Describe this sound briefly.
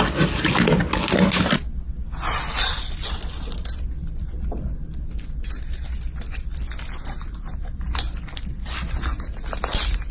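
Slime being squished and stretched by hand, with dense crackling and popping clicks.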